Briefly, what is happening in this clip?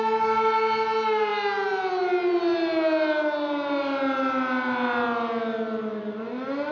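Sentry 16V1T-B electromechanical outdoor warning siren sounding the attack signal, a loud wail.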